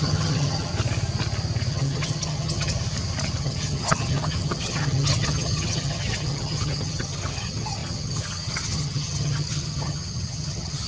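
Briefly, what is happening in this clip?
A motor vehicle passing.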